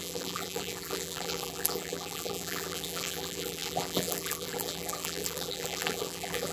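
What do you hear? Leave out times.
Rabbit chewing and biting through stalks of hay: scattered crisp crunching clicks, a few of them louder, over a steady hiss.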